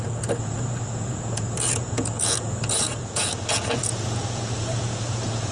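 A wrench loosening the clamp nut on a car's negative battery terminal to disconnect the battery: a handful of short metallic clicks and scrapes, irregularly spaced, in the middle of the stretch.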